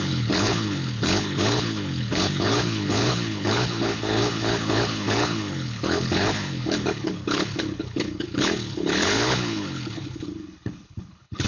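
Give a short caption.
Honda CRF110 dirt bike's single-cylinder four-stroke engine running just after its first cold start, the throttle blipped in repeated rises and falls of revs.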